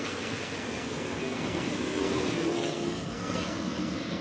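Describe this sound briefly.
A pack of winged sprint cars racing on a dirt oval at full throttle, many V8 engines at once, their pitch rising and falling and the din swelling and fading as the field goes by.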